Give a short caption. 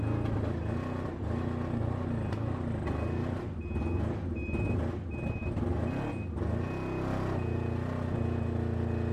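Yamaha Apex snowmobile's 1000 cc four-cylinder four-stroke engine running rough, sounding like a diesel: the running problem the sled has.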